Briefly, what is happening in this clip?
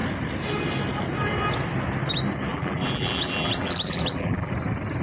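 Domestic canary singing: series of quick rising notes.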